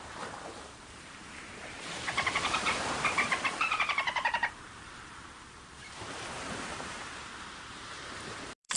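A steady rushing noise, with a creaky, rapidly pulsed animal call rising and falling in pitch from about two seconds in to about four and a half seconds in. The sound stops suddenly just before the end.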